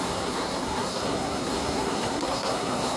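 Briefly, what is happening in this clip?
Insects chirping in the open: short high chirps repeating irregularly over a steady outdoor hiss.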